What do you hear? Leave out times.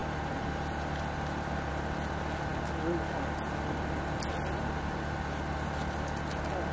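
Honda ST1300 Pan European's V4 engine running at a steady cruising speed on the move, an even, unchanging hum with no gear changes or revving.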